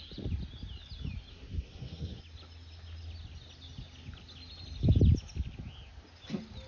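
Small birds chirping and twittering, with irregular low thumps of wind buffeting the microphone; the strongest thump comes about five seconds in.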